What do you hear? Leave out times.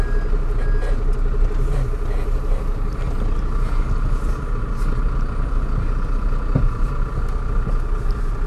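Truck engine running steadily, heard from inside the cab while the truck drives slowly over a rough dirt track, with a low rumble and a steady drone.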